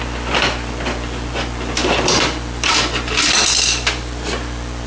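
Screws being worked out of a refrigerator's louvered vent panel by hand: a handful of short metallic scrapes and clicks, over a steady low hum.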